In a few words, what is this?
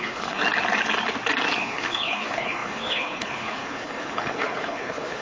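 pouring water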